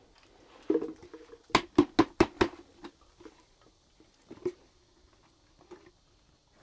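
A plastic container being knocked and shaken to empty frogs into a metal pot of snails: a thud about half a second in, a quick run of five sharp knocks about one and a half seconds in, then a few softer thuds.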